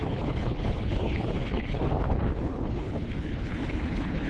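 Loud, steady wind buffeting a GoPro's microphone while a mountain e-bike is being ridden, with a low rumble underneath.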